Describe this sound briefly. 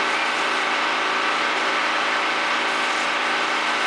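Engine driving a fire pump, running steadily under load while it feeds the hose lines, with the hiss of the water jets beneath.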